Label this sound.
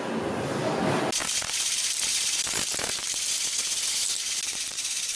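hand tools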